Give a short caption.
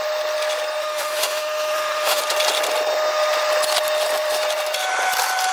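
Takeuchi compact excavator working.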